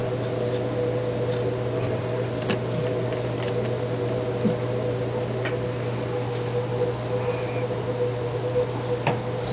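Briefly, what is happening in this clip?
A steady low hum with a few faint ticks and clicks scattered through it.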